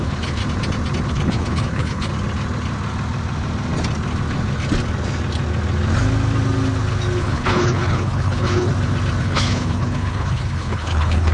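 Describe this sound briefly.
Renault tractor's diesel engine running, heard from inside the cab, its revs rising and falling several times as the throttle is worked.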